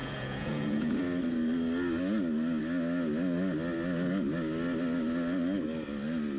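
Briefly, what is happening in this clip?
Dirt bike engine pulling steadily under load up a steep grassy hill climb.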